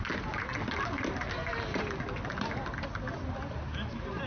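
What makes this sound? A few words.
tennis ball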